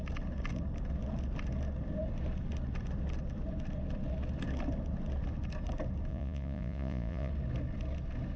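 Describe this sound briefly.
Mountain bike ridden fast on a trail, heard through a GoPro: steady wind rumble on the microphone and tyre noise on the ground, with frequent sharp clicks and rattles from the bike over rough ground.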